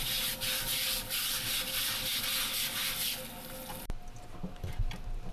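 A whole raw octopus being kneaded and scrubbed by hand in rice bran in a stainless steel bowl: gritty rubbing strokes, about two or three a second, scouring off the octopus's slime. The scrubbing stops abruptly about four seconds in, followed by a few soft knocks.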